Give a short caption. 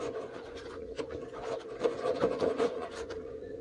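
Hands swishing and splashing through soapy water in a stainless steel sink while a garden hose runs cold water in, with many small irregular splashes and clicks.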